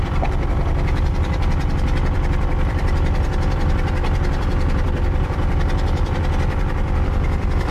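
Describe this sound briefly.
A sailing trimaran's auxiliary engine running steadily under way at low speed, a constant hum with a fast, even pulse.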